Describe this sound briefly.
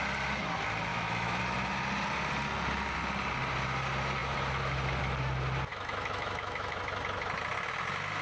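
1985 Caterpillar 910 wheel loader's 65 hp diesel engine running, revving up and down several times as the loader drives and works its bucket.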